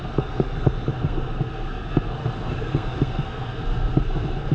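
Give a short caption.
Bike rolling fast over a rough trail while pulled by a dog: a steady low rumble with constant rattling and knocks from the frame and wheels, and buffeting on the microphone.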